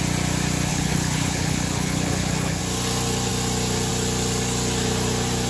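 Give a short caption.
Pressure washer running steadily through an undercarriage-cleaner attachment: a constant motor-and-pump hum under the hiss of water jets spraying the underside of a riding mower's cutting deck.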